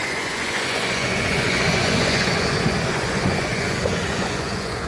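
Lego model train's small electric motor whining as the locomotive pushes a snowplow through snow, over a steady hiss. Three short clicks come about half a second apart midway.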